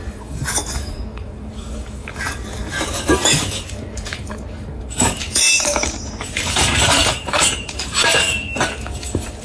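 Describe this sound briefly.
Steel pipes and pipe clamps of a homemade bead breaker clinking and clanking against each other as they are handled. There are many sharp metal strikes in irregular clusters, each with a short high ring.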